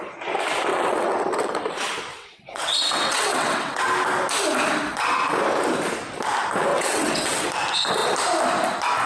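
Table tennis multiball drill: celluloid-type balls struck by rackets and bouncing on the table in quick, even succession, about two hits a second, over a murmur of voices. The sound drops out briefly just before a third of the way in.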